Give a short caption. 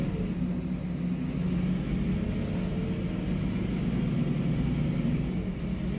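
Scania K230UB bus's rear-mounted five-cylinder diesel engine heard from inside the passenger cabin as the bus drives, pulling and easing off in turn, with a whine that rises and falls in pitch several times.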